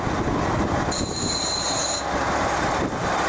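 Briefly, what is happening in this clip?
KiHa 40 diesel railcar rolling slowly past with its wheels squealing on the curve.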